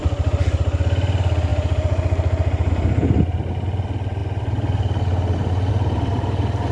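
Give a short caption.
Motorcycle engine running steadily while riding along, a continuous low drone with some wavering higher tones over it.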